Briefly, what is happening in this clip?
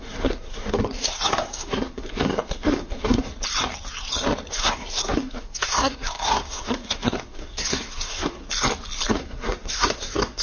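A person biting into and chewing a slab of hard ice, an unbroken run of sharp crunches and cracks as the ice breaks between the teeth.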